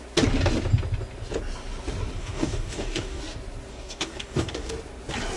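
Handling noise as a record changer is lifted and tipped over in its wooden suitcase case: a heavier thump and rumble about half a second in, then scattered knocks, clicks and rattles of the metal deck against the wood.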